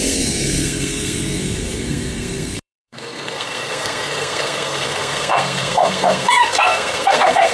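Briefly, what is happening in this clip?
Outdoor street ambience with a motor vehicle's engine running and passing.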